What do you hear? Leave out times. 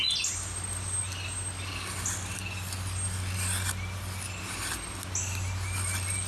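Thin stainless steel blade of a Victorinox Fieldmaster Swiss Army knife shaving curled feathers off a fatwood stick, faint scraping strokes. Birds chirp now and then over a steady low hum.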